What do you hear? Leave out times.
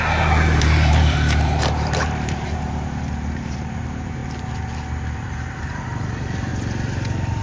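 Road vehicles passing close by.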